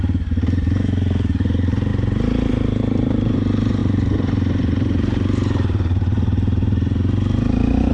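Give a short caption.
Motorcycle engine running at a steady speed while riding, heard from on the bike, with a steady hum and road noise.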